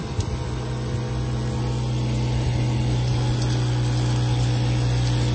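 Propane instant water heater running, fed by its water pump: a steady low hum over a rushing noise that slowly gets louder as the heater comes up to temperature.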